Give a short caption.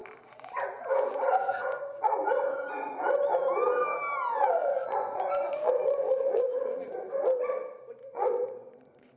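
Several kennelled shelter dogs barking and howling over one another in repeated bursts.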